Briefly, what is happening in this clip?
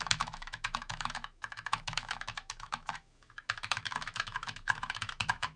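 Fnatic Streak 65 LP low-profile mechanical keyboard being typed on, foam added inside its case, giving a solid sound.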